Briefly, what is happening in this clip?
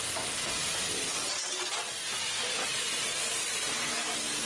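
Spray gun hissing steadily as it sprays EonCoat corrosion-resistant coating onto welded steel joints.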